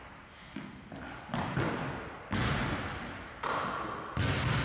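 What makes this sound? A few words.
basketball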